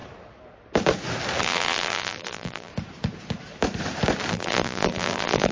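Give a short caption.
Lesli Powerhouse F2 consumer firework battery firing.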